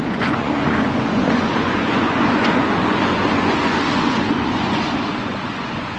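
Steady rumble of passing road traffic, easing off near the end, with a couple of footsteps on a gravel path.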